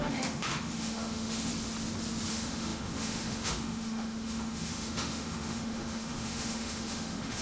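Kitchen background: a steady low hum under an even hiss, with a few light knocks and clatters spread through.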